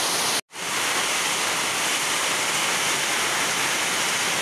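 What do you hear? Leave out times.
Very heavy rain pouring down.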